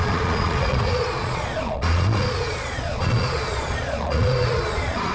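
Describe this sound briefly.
Corded power drill driving self-tapping screws through sheet steel along a frame-rail seam. The motor runs at full speed, its whine falls as the trigger is let off, and this stops and starts several times.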